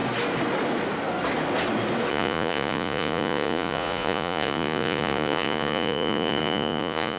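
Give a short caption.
Meitetsu 3700-series electric train passing close by.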